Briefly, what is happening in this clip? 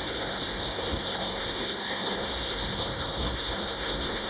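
Steady, high-pitched chorus of trilling insects.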